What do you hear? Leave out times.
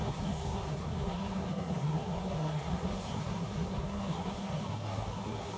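Steady low mechanical rumble with a constant hum above it, unchanging, like machinery or ventilation running.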